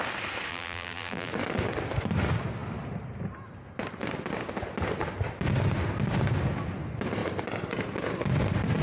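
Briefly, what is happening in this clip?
Aerial firework shells bursting in quick succession.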